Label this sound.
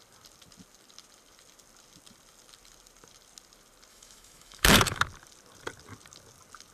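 speargun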